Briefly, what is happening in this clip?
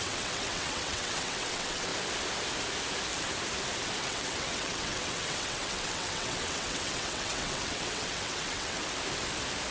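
Medium-intensity rain falling steadily, an even hiss.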